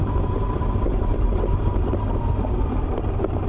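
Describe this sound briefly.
Ducati motorcycle engine running steadily while the bike rides along a gravel track, heard from a camera mounted on the bike.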